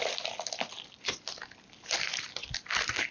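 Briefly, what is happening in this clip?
Hands kneading, pressing and poking glittery slime: sticky squelches and rapid runs of crackling pops and clicks as air pockets in the slime burst, with two short pauses.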